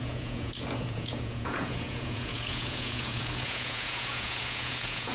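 Meatballs sizzling in oil in a frying pan, with a few clicks of metal tongs against the pan as they are turned; the sizzle swells loudly about two-thirds of the way in.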